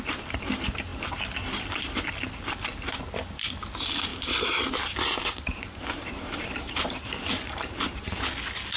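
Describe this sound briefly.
Close-miked mouth sounds of someone biting and chewing a lettuce-wrapped burger: many small crisp crunches and wet clicks.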